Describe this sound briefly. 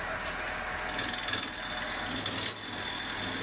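Wood lathe turning a ribbed apricot-wood blank mounted off-axis, with a bowl gouge cutting into it: a loud, rattling racket from the interrupted cut across the ribs.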